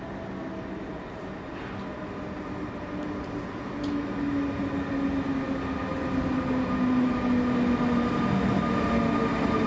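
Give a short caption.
SBB Re 460 electric locomotive hauling Intercity coaches slowly past, its motor whine falling in pitch as it slows. It is loudest as the locomotive passes close by.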